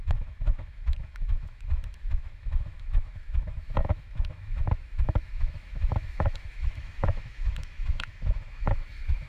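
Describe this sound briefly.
Steady rhythm of low thumps and knocks from a handheld camera jolting with each walking step.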